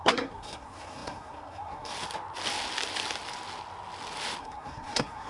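Clear plastic bags of dahlia tuber clumps rustling and crinkling as they are handled and lifted out of a cardboard shipping box. There are two sharp knocks, one just after the start and one near the end.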